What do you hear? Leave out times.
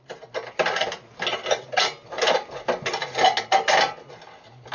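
Screwdriver working a screw out of the sheet-metal burner cover of a Suburban SF-30 RV furnace, with loose metal parts rattling.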